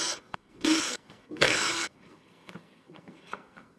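Cordless drill-driver spinning out screws from the airbox cover of a Yamaha Ténéré 700, in three short bursts in the first two seconds, followed by faint rustling as the parts are handled.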